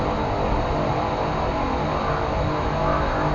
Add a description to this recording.
small mikrophones in the metallic horizontal tube. plays of winds